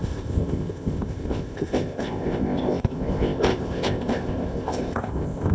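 Yal Devi Express passenger train running at speed, heard from a carriage door, its wheels clacking over the rails as it crosses a steel truss bridge. The clacks come several times over a steady running noise, and the high-pitched part of the noise thins out near the end as the train leaves the bridge.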